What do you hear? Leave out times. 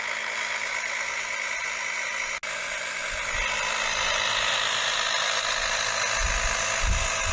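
A 12-volt electric oil extractor pump switches on abruptly and runs with a steady motor whine while it draws engine oil up through the dipstick tube.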